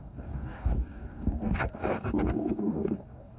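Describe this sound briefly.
Spinning reel being cranked and handled while fighting a hooked striped bass, with scraping and knocking from hands and gear.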